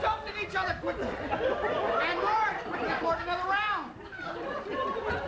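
Indistinct talking, with several voices at once.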